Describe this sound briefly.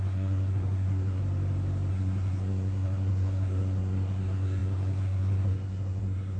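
A river boat's engine running steadily: a loud, low drone heard from on board, shifting slightly in pitch and level a few times.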